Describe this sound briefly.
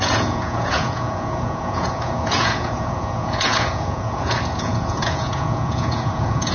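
Hand pruning shears snipping through small branches.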